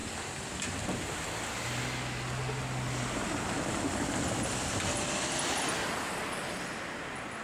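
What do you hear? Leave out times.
Cars passing over a railway level crossing.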